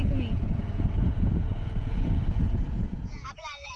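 Wind buffeting the microphone and road rumble from a moving motorcycle, a dense low rush that drops away about three seconds in. A voice is heard briefly at the start and again near the end.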